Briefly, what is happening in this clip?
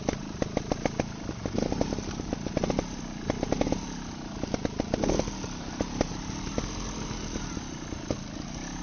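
Trials motorcycle's single-cylinder engine running at low revs while riding a rough trail. The revs rise and fall over and over with the throttle, and choppy knocks and rattles run through it.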